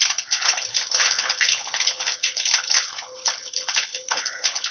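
Mustard seeds and urad dal crackling and popping in hot oil in a steel kadai as the tempering fries: a dense, uneven run of sharp pops. A faint steady hum sits underneath from about a second in.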